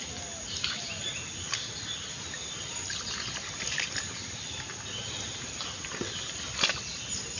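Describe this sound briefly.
Small splashes and drips in shallow rainwater among grass as hands grope for and grab fish, over a steady high-pitched chirring of insects and occasional bird calls.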